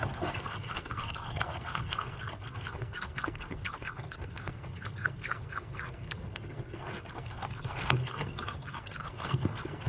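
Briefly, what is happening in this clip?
Close-up chewing of soft, powdery ice: a continuous fine crunching and crackling, mixed with spoon scrapes against the ice, and a few louder low thuds of heavier bites.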